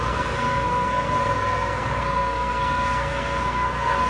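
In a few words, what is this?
siren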